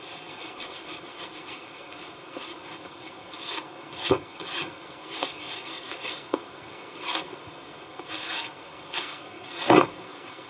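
Paintbrush strokes rubbing along wooden strips: a series of short scratchy swishes. Two sharp knocks cut in, a small one about four seconds in and a much louder one near the end.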